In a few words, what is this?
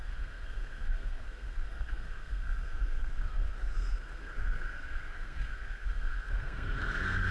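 wind noise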